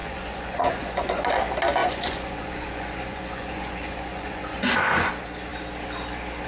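Spoon and bowl clinking and scraping against a plastic Ninja blender jar as crumbly cheese curd is scooped in. Several light clicks and scrapes come in the first two seconds, then a louder clatter about five seconds in.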